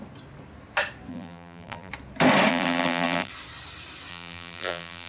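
An Indian mixer grinder: the steel jar clicks and knocks into place on its base, then the motor runs in one short pulse of about a second, blending tomatoes, and cuts off suddenly. After it, a faint steady sizzle of onions frying in a pan.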